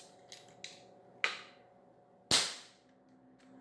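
Handling noise from a pump air rifle: a few light clicks, a sharp knock about one and a half seconds in, then a louder knock about two and a half seconds in that rings out briefly.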